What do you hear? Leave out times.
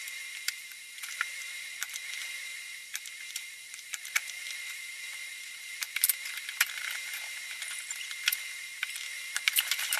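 A powered desoldering tool runs with a steady high whine and hiss while the old IGBT transistors are taken off the circuit board.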